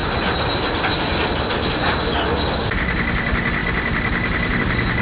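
Steam-powered portable sawmill running, its saw blade giving a loud, steady high whine. About two and a half seconds in, the whine changes to a lower pitch.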